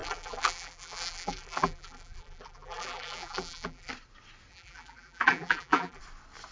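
Trading-card packaging being opened and handled by hand: soft rustling and tearing of wrapper and cardboard, with scattered light taps and knocks, a few louder near the end.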